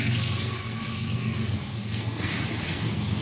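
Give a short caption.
Canadian National diesel freight train passing close by.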